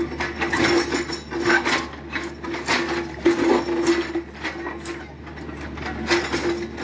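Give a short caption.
Mini excavator at work: its engine runs as a steady low drone under a whine that comes and goes, while its steel bucket knocks and scrapes repeatedly against concrete and rubble.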